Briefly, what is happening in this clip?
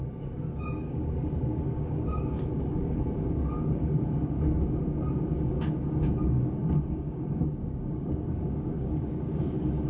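Metre-gauge passenger train running, heard from inside the carriage: a steady low rumble from the running gear, with a few sharp clicks from the wheels on the track.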